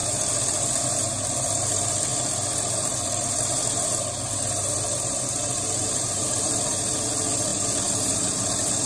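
Wet band saw running steadily, its motor humming as the blade cuts the dead skeleton off a Lobophyllia coral frag. The blade is one the user calls really bad.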